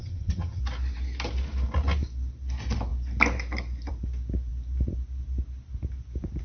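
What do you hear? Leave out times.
Handling noise as a plastic engine-bay cover is pushed aside and the radiator cap is twisted off on a cold engine.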